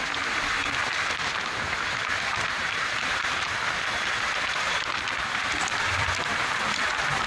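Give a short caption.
Road noise heard from a vehicle moving at speed close beside an intercity coach: a steady rushing hiss of wind and tyres, with frequent small crackles.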